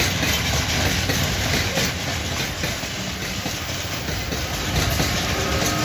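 Loaded freight train of covered hopper wagons rolling past with a steady low rumble and wheel clatter over the rail joints. Near the end a steady whine joins in as the rear Škoda electric locomotive goes by.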